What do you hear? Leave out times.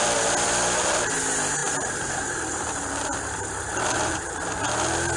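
Dirt-track race car's engine running hard, heard from inside the cockpit.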